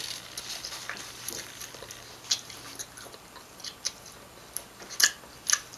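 A person chewing food close to the microphone, with scattered sharp mouth clicks and smacks, the loudest a little past halfway through.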